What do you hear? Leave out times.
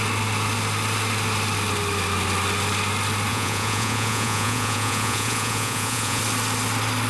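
Variotrac 400 forestry mulcher running steadily under load, its engine and front Plaisance mulching head chewing through grass and brush: a constant low drone under a dense, even whir.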